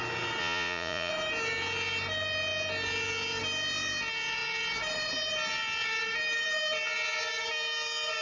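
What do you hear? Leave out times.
German two-tone fire-engine siren (Martinhorn) sounding its alternating high-low sequence, with more than one siren going out of step.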